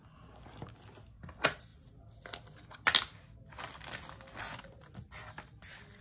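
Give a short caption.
Small plastic diamond-painting drill bottles and resealable plastic baggies being handled.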